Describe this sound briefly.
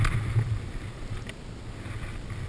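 A snowboard scraping over snow and ski clothing rustling in several short, irregular bursts, picked up close by a helmet-mounted camera.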